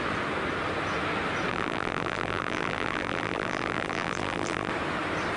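Steady roar of a jet airliner's engines heard from the ground, with faint short high chirps over it.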